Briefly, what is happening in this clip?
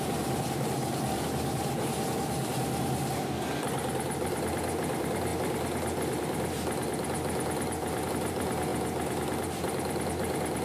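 TRUMPF TruPunch 5000 CNC punching machine punching sheet metal: a rapid, continuous clatter of punch strokes over a steady machine hum.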